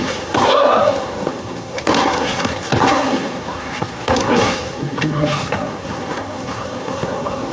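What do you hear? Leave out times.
Tennis rally on a clay court.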